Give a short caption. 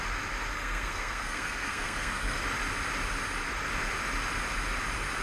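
Motorcycle riding at steady speed, a continuous rush of wind over the helmet-mounted microphone mixed with engine and road noise.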